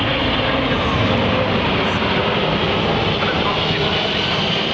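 Boeing 747-400's four turbofan engines giving a loud, steady jet noise as the airliner flies a banked display pass, with a faint high whine over it in the second half.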